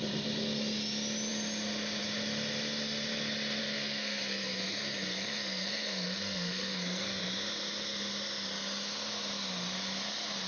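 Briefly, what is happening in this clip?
Turbocharged diesel pulling tractor running flat out under load down the track.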